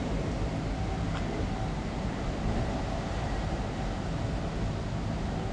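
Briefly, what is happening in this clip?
Passenger ferry's engines running with a steady low drone as it pulls away from the dock.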